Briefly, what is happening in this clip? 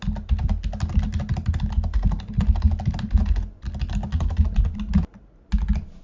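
Fast typing on a computer keyboard: runs of quick keystrokes, broken by a few short pauses.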